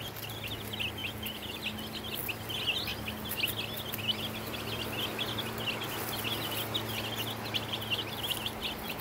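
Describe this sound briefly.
A flock of baby chicks peeping continuously, many short high peeps overlapping, over a faint steady low hum.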